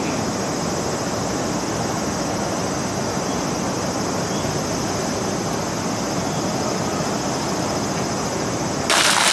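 Steady high insect trilling, as of crickets, over a low outdoor hum. Near the end it cuts abruptly to the much louder splashing of fountain jets falling into a pool.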